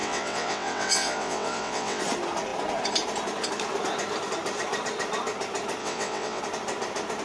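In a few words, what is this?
engine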